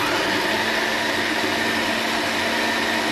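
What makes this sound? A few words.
food chopper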